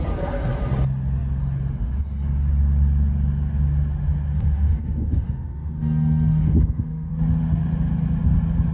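Train engine running with a steady low drone; its pitch steps up a little about five and a half seconds in. A single sharp clank about six and a half seconds in.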